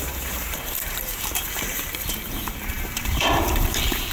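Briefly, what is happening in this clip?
A flock of sheep milling about in a pen.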